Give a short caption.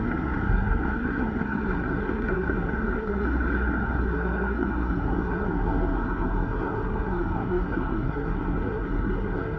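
Yamaha Royal Star's V4 engine running under way at cruising speed, heard from the bike itself over a low wind rumble.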